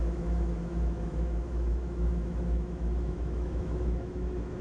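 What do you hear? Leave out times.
Class 172 Turbostar diesel multiple unit pulling out of a station, its underfloor diesel engines running steadily as it moves away along the platform.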